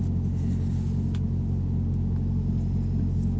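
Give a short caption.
Steady low rumble of a running vehicle heard from inside the cab.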